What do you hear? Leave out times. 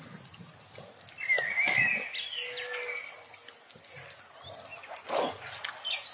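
Wind chimes ringing continuously in a steady high shimmer.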